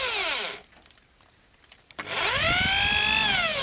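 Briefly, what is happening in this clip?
Maktec electric drill boring a pilot hole into a hardwood beam, run in several bursts with short pauses between them, the motor's pitch rising and falling within each burst. The pilot hole is drilled so the nail can be driven without bending and without splitting the hardwood.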